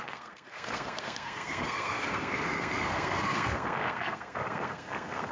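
Rushing scrape of a snow tube sliding down a snowy slope, with wind buffeting the microphone and a few knocks. In the middle there is a long high-pitched sound that rises and falls over about two seconds before the slide stops near the end.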